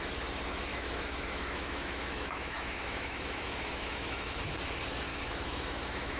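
Hand-held water spray nozzle hissing steadily as it mists a tray of germinating pea microgreens, an extra-long watering to keep the roots from going dry. One faint click about two seconds in.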